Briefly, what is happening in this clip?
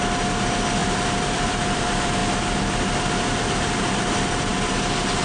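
Steady, loud machinery drone of a ship's engine room, with a steady high whine running through it. The main engine is opened up for overhaul, so the noise comes from the running auxiliary machinery such as electric pumps and motors.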